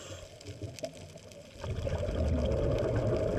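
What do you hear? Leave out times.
Scuba diver's regulator breathing underwater.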